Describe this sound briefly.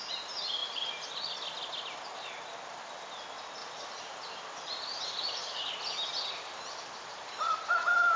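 Songbirds singing, many short high-pitched phrases overlapping and coming and going over a faint steady hiss.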